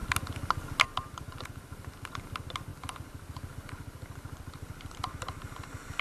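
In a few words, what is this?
rain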